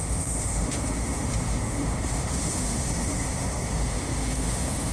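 Food sizzling on a tabletop barbecue grill, a steady hiss with a few faint clicks.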